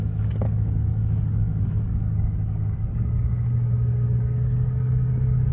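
Small outboard motor of an inflatable dinghy running steadily, its note stepping up slightly about two and a half seconds in. A short knock about half a second in.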